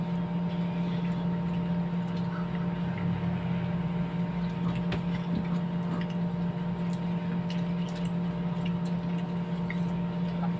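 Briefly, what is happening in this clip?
Steady electrical hum, several even tones sounding together, with faint scattered clicks and ticks from shrimp being peeled by hand and food handled at the table.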